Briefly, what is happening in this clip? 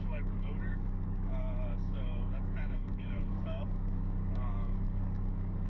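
Car engine and road noise heard from inside the cabin while driving: a steady low drone.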